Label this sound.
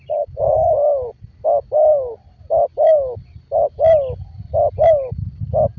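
dove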